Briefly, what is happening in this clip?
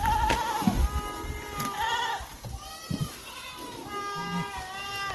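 Several goats bleating.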